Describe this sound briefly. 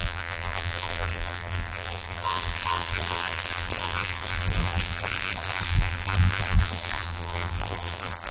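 Golden retriever sniffing and walking through dry fallen leaves.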